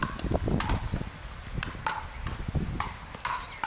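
Pickleball paddles striking the hollow plastic ball: several sharp pops at uneven intervals, over a low fluctuating rumble.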